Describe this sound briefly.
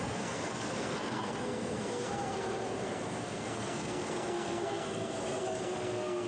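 Commuter electric train, a JR West 207 series, braking into the station.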